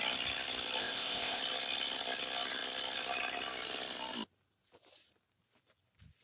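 Two-stroke chainsaw running steadily with the bar out of the wood, then cut off abruptly about four seconds in, leaving only a few faint rustles.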